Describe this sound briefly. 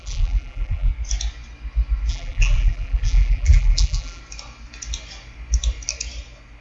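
Computer mouse clicks and keyboard key taps, irregular and close to the microphone, with dull low knocks alongside many of them.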